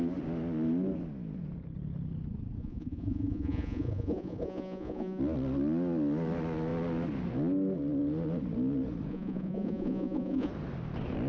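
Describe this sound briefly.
Motocross dirt bike engine heard from on the bike, revving up and falling back over and over as the rider accelerates, shifts and backs off around the track.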